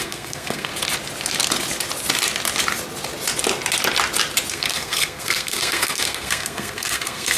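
Plastic zip-lock bag crinkling and rustling in the hands as decal sheets are worked out of it: a dense, irregular run of small crackles.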